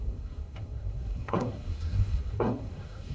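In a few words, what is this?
thuds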